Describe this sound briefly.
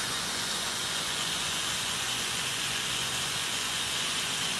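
Steady rushing hiss of air blowing on a plastic Strandbeest walking model whose wind-driven propeller is spinning, with a faint thin whine above it.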